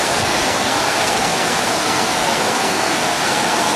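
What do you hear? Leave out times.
River current rushing steadily, a constant wash of flowing water.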